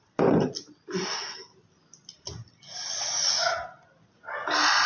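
A woman's throat and breath right after a swallow of a cold dark soft drink: one short, loud throaty sound about half a second in, then three long breathy exhales.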